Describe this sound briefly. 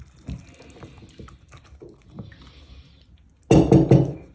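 Spatula tossing fried tofu and pork cubes in sauce in a bowl: soft wet squelching and light scrapes.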